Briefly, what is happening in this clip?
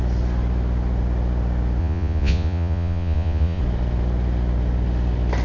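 Steady low electrical hum with a buzz.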